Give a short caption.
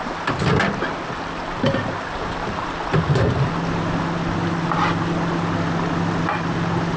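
Microwave oven beeping: three quick keypad beeps.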